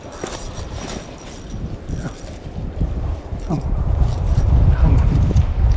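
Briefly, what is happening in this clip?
Wind rumbling on a handheld phone microphone, with handling knocks and clicks, while a fish is fought and landed from the bank on a spinning rod.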